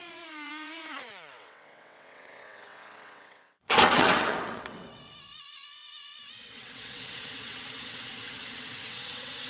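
Band sawmill cutting through a log, a steady engine and blade noise that cuts off abruptly near the end. Before it, a wavering buzzing tone that slides down in pitch, then a loud sudden burst of noise about three and a half seconds in.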